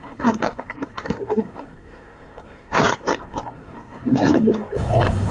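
Scattered faint rustles and clicks close to a microphone, with no speech. About four and a half seconds in, a steady low hum and hiss comes in.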